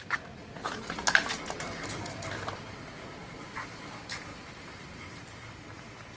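A Miniature Pinscher playing with a small can on a tiled floor, heard as a run of sharp clicks and clatters from the can and its claws on the tiles. The loudest comes about one and a half seconds in, with two more knocks near the middle.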